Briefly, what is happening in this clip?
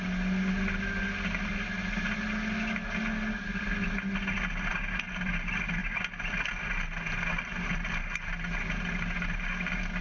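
Ministock race car's engine heard from inside the cockpit at racing speed.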